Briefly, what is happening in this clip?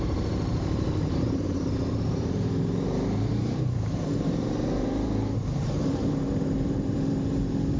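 Motorcycle engine running under way, heard from on board; its note drops and climbs again several times, as at gear changes.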